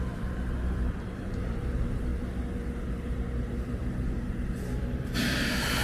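Street traffic: a heavy vehicle's engine running with a low, steady rumble. Near the end comes a sudden loud hiss that lasts about a second.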